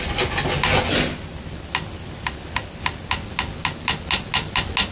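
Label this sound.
remote control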